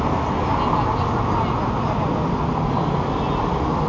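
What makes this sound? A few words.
traffic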